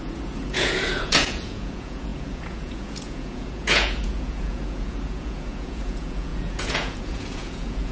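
Hair clips being opened and taken out of freshly twisted locs: a few brief clicks and rustles, spaced a few seconds apart, with one sharp click about a second in.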